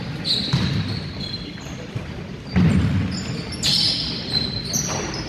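Basketball game sounds on a hardwood court in a large echoing gym: sharp thuds of the ball, the loudest about two and a half seconds in, and short high sneaker squeaks on the floor several times.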